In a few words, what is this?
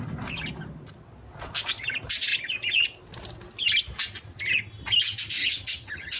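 budgerigar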